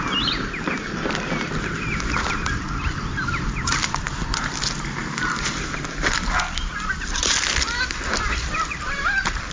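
Birds chirping and calling continually in the background, with a few sharp crunches of footsteps on dry, stony gravel ground.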